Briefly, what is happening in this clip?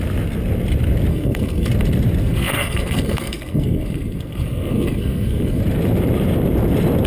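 Mountain bike rolling fast down a dirt forest trail: a steady low rumble of tyres on dirt and wind on the microphone, with scattered clicks and knocks from the bike rattling over bumps.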